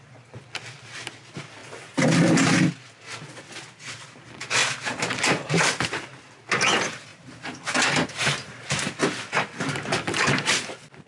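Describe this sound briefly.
Irregular knocks, scuffs and rattles of people handling things at a metal front door.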